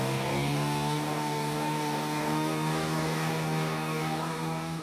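A small engine revved up and held at a steady high speed, then dropping away and cutting out near the end.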